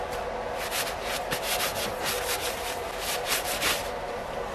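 A wad of paper towel rubbed over the steel head of a vintage Brades Criterion axe in quick repeated wiping strokes, about two a second, cutting off suddenly near the end.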